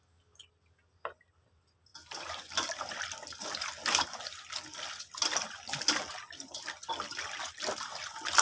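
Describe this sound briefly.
Cut taro runners (takway) being washed by hand in a stainless steel basin of water.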